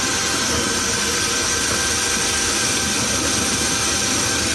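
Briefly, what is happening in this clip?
Power drill steadily spinning a flexible rotary cleaning rod inside a dryer vent duct.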